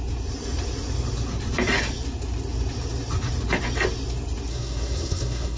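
Kitchen knife slicing through a tomato and knocking on a cutting board, a few separate cuts spread a second or two apart, over a low steady hum.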